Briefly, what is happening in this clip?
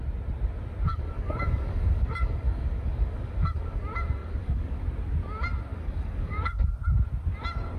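Canada geese honking: a dozen or so short calls at uneven intervals, over a steady low rumble.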